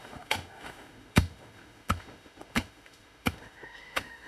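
Pickaxe striking stony, muddy ground in steady digging: six sharp blows, about one every 0.7 seconds.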